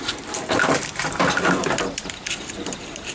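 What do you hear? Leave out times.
Light metallic scratching and scattered small ticks of a screwdriver tip being pulled through the steel wire braid of SY cable, working the braid strands loose.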